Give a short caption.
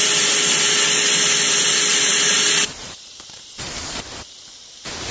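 Lotos LT5000D air plasma cutter cutting through the sheet steel of a drum.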